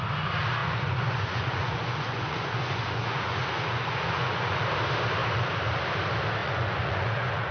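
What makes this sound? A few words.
jet airliner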